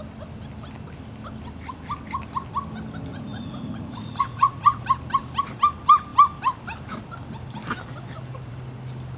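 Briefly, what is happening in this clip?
Month-old Šarplaninac puppies whimpering in quick runs of short, high cries, coming in four bouts.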